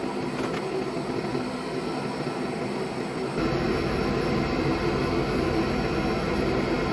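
Steady machine noise from the dry ice blasting equipment, a running hum with several held tones. About three and a half seconds in, a deeper rumble comes in and holds.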